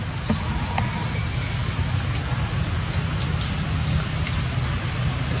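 Outdoor ambience: a steady low rumble with short, faint bird chirps scattered through it and a couple of light clicks about half a second and a second in.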